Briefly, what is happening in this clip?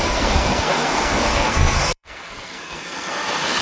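Lego 9V model train running along its track.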